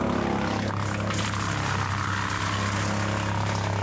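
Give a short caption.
A large engine running at low speed.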